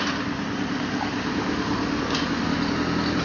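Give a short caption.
Diesel engines of road-works machinery and passing traffic, the engine note rising and falling as they rev and work, with a few short knocks.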